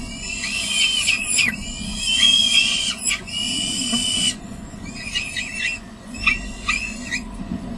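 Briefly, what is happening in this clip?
Peregrine falcon chicks begging at a feeding.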